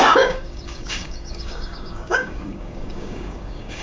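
A woman gagging and coughing: one loud retch about a quarter of a second in, and a weaker one about two seconds later.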